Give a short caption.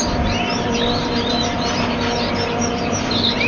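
Many canaries chirping at once, short high calls overlapping without pause, over a steady low hum.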